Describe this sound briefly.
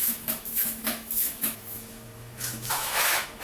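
Masking tape pulled off its roll and torn into short strips, heard as a quick, irregular series of faint crackling rips and clicks.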